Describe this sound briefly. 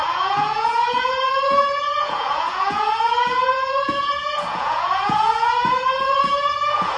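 Fire alarm voice evacuation speakers on a Simplex 4100ES system sounding the whoop tone.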